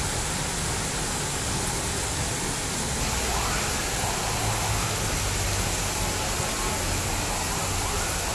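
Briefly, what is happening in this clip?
Heavy rain falling, a steady hiss.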